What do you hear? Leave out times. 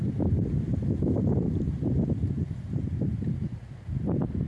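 Wind buffeting the microphone.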